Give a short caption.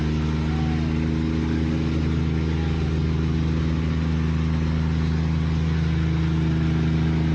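John Deere 5050 D tractor's three-cylinder diesel engine running steadily.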